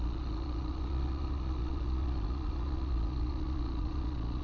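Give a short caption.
Motorcycle engine running steadily under load while climbing a steep grade.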